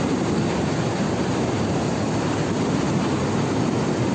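Muddy floodwater torrent rushing down a street: a steady, unbroken rush of water.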